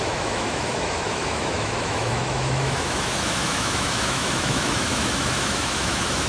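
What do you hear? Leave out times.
Fast-flowing floodwater rushing through a street, a steady rush of churning water.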